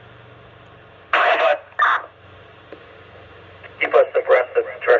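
Police radio traffic from a mobile two-way radio's speaker: an open channel hissing steadily, two short loud bursts of noise about a second and a half and one and a half seconds in, then clipped radio voices from about three and a half seconds in.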